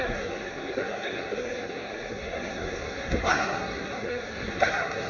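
Murmuring crowd and distant voices echoing in a boxing hall, with two short, sharp smacks of gloves landing, one about two-thirds of the way in and another near the end.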